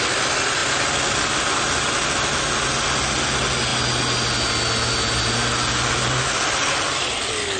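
Hitachi angle grinder with a cutoff wheel spinning up and slowly cutting through a wound steel flex drive cable held in a vise, a steady loud grinding hiss over the motor's whine. The motor is switched off and winds down near the end.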